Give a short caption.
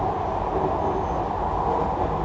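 Jakarta MRT train running at speed, heard from inside the passenger car: a steady rumble of wheels on rail and running gear.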